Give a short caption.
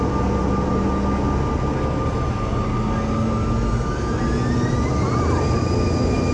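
Bombardier CRJ-700's rear-mounted GE CF34 turbofan engines heard from inside the cabin, running at taxi power with a steady whine over a low rumble.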